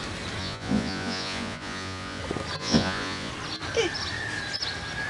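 Outdoor rural ambience: scattered faint bird chirps over a steady background hiss, with a short knock about three seconds in.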